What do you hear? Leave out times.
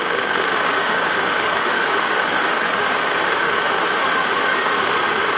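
A click.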